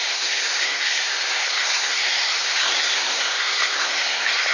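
A steady rushing hiss, like running water, that comes in suddenly at the start and holds level throughout.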